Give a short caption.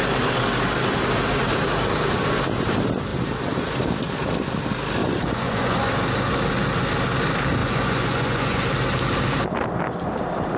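Engines of Army Infantry Squad Vehicles, light open-frame military trucks, running steadily as the convoy drives along a road, with road and engine noise throughout. The engine tone changes pitch a few times, and there are many light clicks and knocks in the later part.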